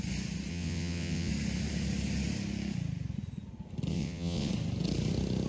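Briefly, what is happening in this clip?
Two small single-cylinder Predator 212 hemi engines on a mini trike and a mini bike racing around a dirt track.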